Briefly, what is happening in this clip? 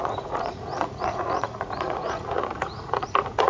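Many glass marbles rolling together down plastic rain-gutter channels, a dense steady rumble.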